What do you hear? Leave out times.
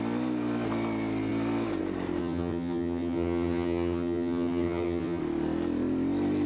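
Yamaha TTR230's single-cylinder four-stroke engine running under load as the bike climbs a rocky trail, the revs rising and falling continually with the throttle.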